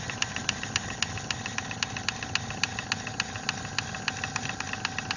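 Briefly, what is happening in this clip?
Bassett-Lowke live-steam model Burrell traction engine running under steam.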